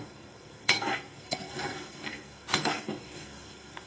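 Steel spoon stirring chicken pieces in chilli masala, scraping against the metal pot in a few short strokes about a second apart.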